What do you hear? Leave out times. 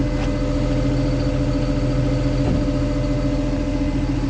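Scania R truck's diesel engine idling steadily.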